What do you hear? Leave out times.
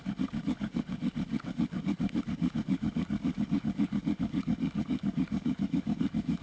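Bow drill in use.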